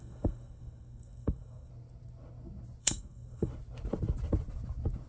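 Hands handling a metal pacifier clip and a soft cloth: a few faint clicks, one sharp click about halfway, then soft rustling and quick small clicks of the clip near the end.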